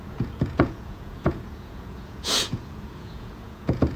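A person's short, sharp sniff through the nose about halfway through, with a few soft clicks scattered before and after it.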